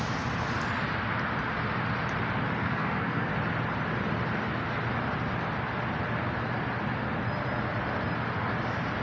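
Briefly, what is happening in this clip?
Steady vehicle and traffic noise: a continuous even rush with a low hum underneath.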